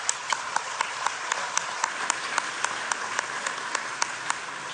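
Audience applauding, with one nearby pair of hands clapping sharply about four times a second. The close claps stop a little over a second before the end while the applause carries on.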